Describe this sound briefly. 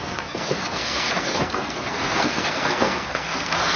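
Black plastic garbage bag rustling and crinkling as trash is stuffed into it, with a dense run of clatters, knocks and crackles from debris being handled and dropped in. A faint steady low hum runs underneath.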